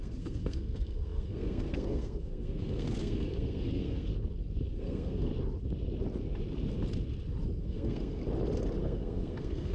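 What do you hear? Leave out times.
Loud, steady wind rumble on an action camera's microphone as a Specialized Enduro mountain bike rides fast down a dirt trail, with the tyres running over dirt and the bike rattling underneath.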